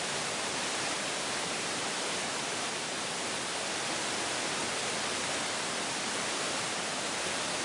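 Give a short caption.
Small waterfall cascading over low, wide rock tiers into a pool: a steady, loud rush of falling water that does not change.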